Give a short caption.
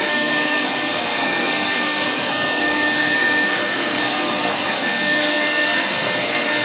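Multi-spindle CNC router running, its spindle whining steadily while the bit routes grooves into a board.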